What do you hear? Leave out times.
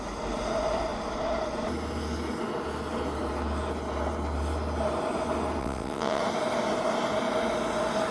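Steady rushing hiss of a heating tool played over the freshly welded gear actuator shaft, warming it so the weld cools slowly.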